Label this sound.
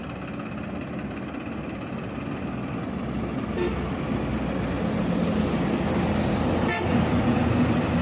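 tractor engine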